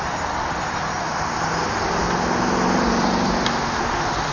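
Road traffic: a steady wash of passing cars, with one vehicle's engine hum swelling to a peak about three seconds in and then easing off.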